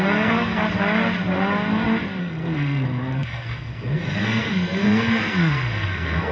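Mk1 Ford Escort rally car's engine revving hard through corners, its pitch climbing and dropping several times as the driver lifts off and gets back on the throttle, with a lull about three seconds in.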